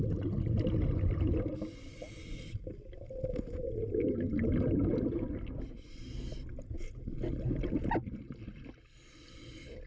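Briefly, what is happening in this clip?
Muffled sloshing and bubbling water around a camera held just under the sea surface.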